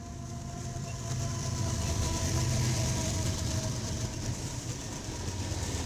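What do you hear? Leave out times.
BNSF diesel freight locomotives passing close by.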